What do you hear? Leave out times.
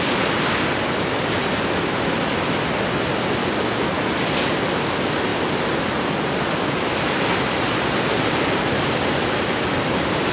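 Ocean surf breaking on a rocky shore, a steady, even rush of waves with no let-up.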